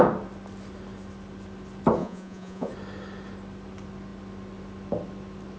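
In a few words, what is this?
hand sanding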